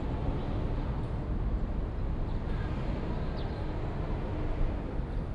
Bitan, Xindian District, New Taipei City - Thunder
Sitting on the embankment side, Viaduct below, Thunder
New Taipei City, Taiwan, 28 July 2015